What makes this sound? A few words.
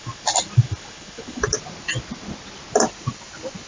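clicks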